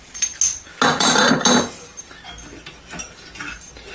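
Small machined steel counterweight pieces clinking against each other and against a model steam engine's crankshaft as they are handled and fitted by hand: a few light clicks, then a busier run of metallic clinks about a second in, with faint ticks after.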